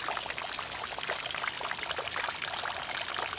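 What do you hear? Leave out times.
Rain-swollen runoff water rushing and splashing over the ground in a shallow torrent, a steady loud splashing rush, left by the hurricane's heavy rains.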